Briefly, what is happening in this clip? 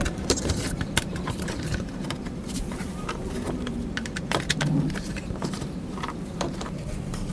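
Hands handling cables, plugs and plastic parts on a workbench.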